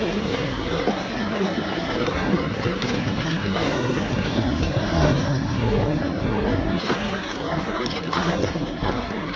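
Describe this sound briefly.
Wind rushing over the microphone, mixed with water splashing and sloshing as a kayak is paddled through choppy sea, with the splash of the paddle blades dipping in now and then.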